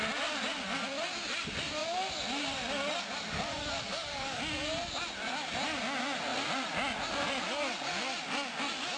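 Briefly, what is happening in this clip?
Nitro-powered 1/8-scale RC short course trucks (Team Associated SC8s) racing, their small glow-fuel engines whining high and revving up and down constantly as they accelerate and back off around the track. Several trucks are heard at once, their pitches overlapping.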